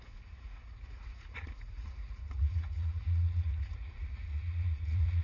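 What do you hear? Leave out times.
Wind buffeting a GoPro's microphone while kitesurfing over chop.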